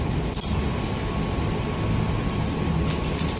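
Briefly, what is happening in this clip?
Hair-cutting scissors snipping hair in short quick runs of several cuts.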